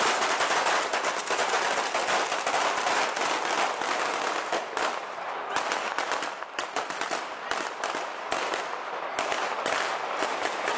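Firecrackers of a Valencian mascletà going off in a rapid, continuous crackle, from a string of firecrackers (traca) burning along a rope overhead and from firecrackers in the square. The crackle is dense at first and breaks into more separate sharp bangs in the second half.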